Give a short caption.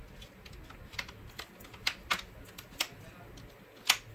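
Plastic snap clips of a Samsung NP-S3520 laptop's case popping loose one by one as a flat pry tool is worked along the seam: sharp, irregular clicks, about fifteen.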